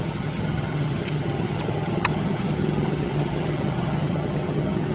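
A motor vehicle's engine running steadily, a low rumble, with a few faint clicks and one sharper click about two seconds in.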